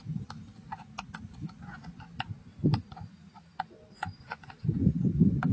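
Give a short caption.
Irregular light clicks and taps of hard plastic as small plastic wheels are pushed onto the axles of a plastic toy helicopter.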